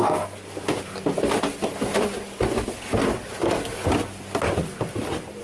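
Footsteps going down carpeted stairs: irregular soft thuds, about one or two a second.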